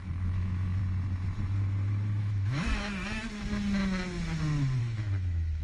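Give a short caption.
TM KZ10B 125 cc two-stroke shifter kart engine running at low revs.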